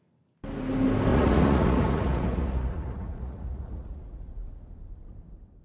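A loud burst of rushing, rumbling noise that starts suddenly about half a second in, swells, and slowly dies away over about five seconds.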